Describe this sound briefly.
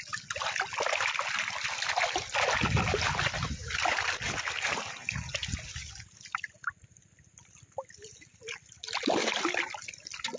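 Muddy water splashing and trickling in irregular bursts as a netful of fish thrash in the shallows.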